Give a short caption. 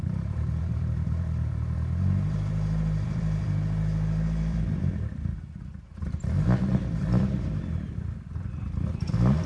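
Turbocharged Mitsubishi Eclipse engine revving up and down over and over.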